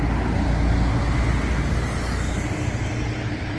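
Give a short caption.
City street noise dominated by road traffic: a steady rumble of passing cars that swells and fades.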